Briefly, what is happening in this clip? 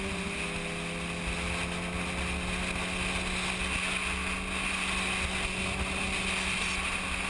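Sport bike engine running at a steady road speed.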